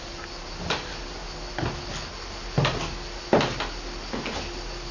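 Footsteps across a marble-tiled floor: a series of about five dull knocks roughly a second apart, the two in the middle the loudest.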